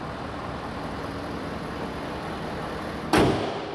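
Ford 6.7-litre Power Stroke turbo-diesel V8 idling steadily, then the hood is shut with a single loud bang a little over three seconds in, the loudest sound, after which the engine is more muffled.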